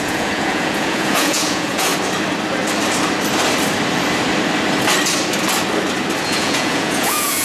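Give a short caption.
Cold-rolled ribbed steel bar production line running: a continuous metallic clatter with frequent short clanks of steel bars and machinery.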